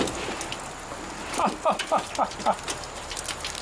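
A man's short laugh: five quick syllables, each dropping in pitch, over a faint steady wash of running water.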